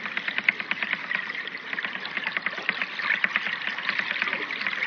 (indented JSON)
{
  "title": "Trnovo Ob Soci - Underwater River Sounds (Strange Unexpected Kicks)",
  "date": "2020-07-05 15:29:00",
  "description": "Doing some underwater sound recordings and unexpected heard some strange kicks, when previewing the sounds underwater. Nice underwater sounds were recorded with kicks. No idea what it was kicking to the stones or wooden poles underwater.\nTASCAM DR100-MKIII\nAQ H2a XLR Hydrophone\nIt was a hot sunny day in the summer, but close to the river the temperature changed on my skin because of the river temperature. Nice emerald Soca river!",
  "latitude": "46.26",
  "longitude": "13.59",
  "altitude": "220",
  "timezone": "Europe/Ljubljana"
}